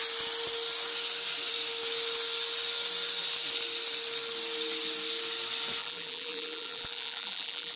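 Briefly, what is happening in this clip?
Upright vacuum cleaner running on carpet and sucking up grit, with a steady high hum and faint crackling ticks as debris goes up the nozzle. A lower tone wavers up and down as the vacuum is pushed back and forth.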